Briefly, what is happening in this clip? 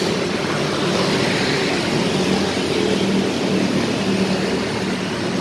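Busy road traffic: motorbikes and cars passing continuously, their engines and tyres swelling and fading as each one goes by.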